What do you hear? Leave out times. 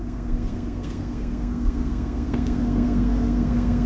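Low rumble of a jet airliner passing overhead, growing gradually louder, with a steady hum through it.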